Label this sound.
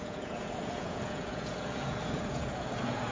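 traffic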